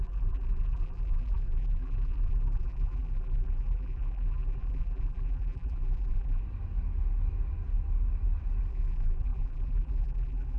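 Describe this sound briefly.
Wind buffeting the microphone in a steady, fluttering low rumble, over a faint steady engine hum from across the water.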